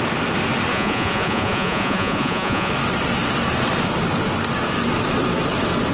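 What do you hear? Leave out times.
Motor vehicle running steadily: an even engine and road noise with a low hum and a few faint clicks.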